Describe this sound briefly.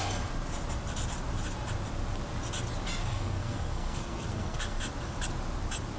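Felt-tip marker writing on paper: short, faint scratching strokes of the tip as the words are written, over a low steady room hum.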